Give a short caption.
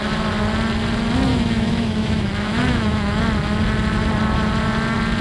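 A multirotor drone's electric motors and propellers whining steadily, the pitch wobbling up and down as the motors change speed, with wind rumbling on the microphone.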